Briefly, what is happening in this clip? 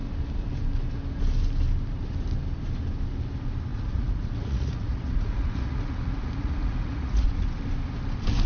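Steady engine hum and road rumble inside a vehicle's cab cruising on a highway.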